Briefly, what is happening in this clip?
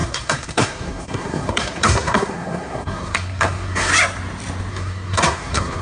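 Skateboards being ridden and flipped: sharp clacks of tails popping and boards landing, over the rumble of wheels rolling.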